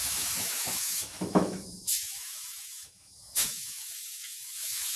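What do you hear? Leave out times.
Gravity-feed paint spray gun hissing as it sprays paint onto sheet-metal panels: one long steady pass.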